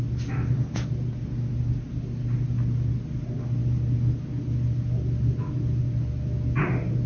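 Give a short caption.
A steady low hum, with a few short cat meows.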